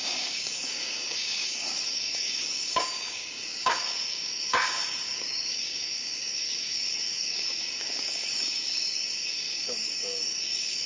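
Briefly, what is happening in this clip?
Night insect chorus of crickets and other insects.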